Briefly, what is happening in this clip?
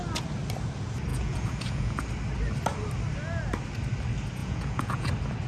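Tennis rally on a hard court: racket strings striking the ball.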